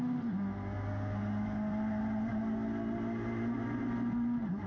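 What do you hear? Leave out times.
Renault Twingo R2 rally car's 1.6-litre four-cylinder engine running hard at high revs, heard from inside the cockpit.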